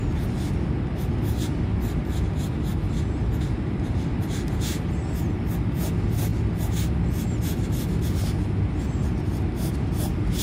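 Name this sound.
pencil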